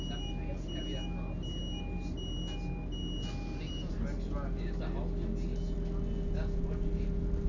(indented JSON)
{
  "title": "Nieuwpoort, Belgique - Kusttram",
  "date": "2018-11-16 18:00:00",
  "description": "The tramway of the Belgian coast, between Lombardsijde and Nieuwpoort-Bad.",
  "latitude": "51.13",
  "longitude": "2.75",
  "altitude": "3",
  "timezone": "Europe/Brussels"
}